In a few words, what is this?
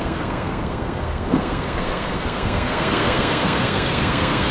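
ocean waves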